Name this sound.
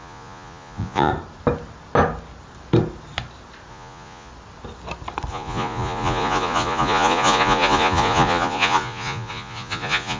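whisk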